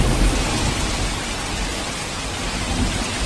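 Rain falling steadily on wet pavement, with a low rumble underneath.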